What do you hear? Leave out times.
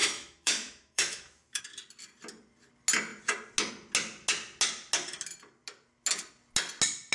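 Hammer striking a punch against the rusted steel outer shell of a control arm bushing to collapse it out of the arm.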